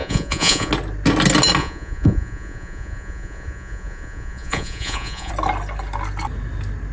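Glass and ice clinking in the first two seconds. Then, about five seconds in, ginger drink is poured into a wine glass over ice for about two seconds, over a steady low hum.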